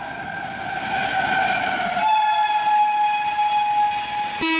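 Indian Railways locomotive horn sounding one long, steady blast over the rumble of a passing train, its pitch sagging slightly at first. Near the end it changes abruptly to a shorter, lower-pitched horn blast.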